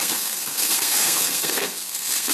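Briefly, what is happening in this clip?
Thin plastic shopping bag rustling and crinkling as it is shaken out, with a few light knocks of packaged makeup items dropping onto carpet.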